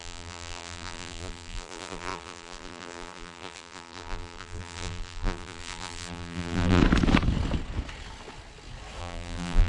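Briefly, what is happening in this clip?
Bicycle tyres rolling over loose gravel: a steady hiss dotted with many small clicks of stones.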